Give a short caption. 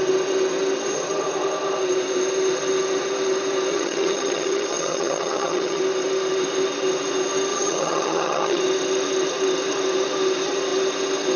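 SC2 mini lathe running at speed with a steady hum and a high whine, as a parting tool is fed by hand into a spinning 28 mm aluminium rod. A cutting noise rises and falls as the feed goes on.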